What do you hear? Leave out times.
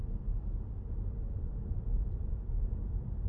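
Car driving on a wet road, heard from inside the cabin: a steady low rumble of tyres and engine, with a few faint clicks scattered through it.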